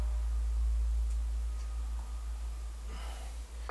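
A steady low hum with little else over it, and a soft breath about three seconds in.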